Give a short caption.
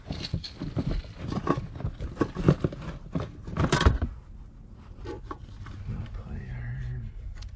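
Cardboard boxes and plastic storage bins being shifted and rummaged through by hand: repeated rustling, scraping and dull thunks.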